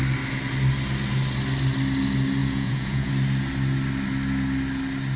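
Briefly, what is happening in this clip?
ScotRail diesel multiple units pulling out of a station. First a Class 170 Turbostar's engines run with a high whine.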